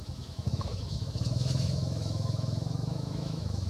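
A motor vehicle engine running: a low, rapidly pulsing drone that grows louder about a second in.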